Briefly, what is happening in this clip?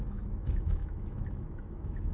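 Steady low rumble of road and engine noise inside the cabin of a Kia Sportage 1.6 T-GDI on the move.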